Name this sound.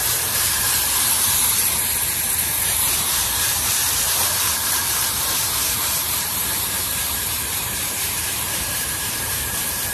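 hose nozzle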